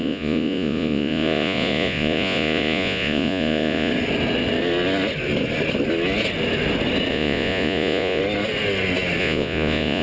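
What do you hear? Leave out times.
Dirt bike engine under hard riding, revving up and dropping back again and again as the rider throttles and shifts through corners and straights.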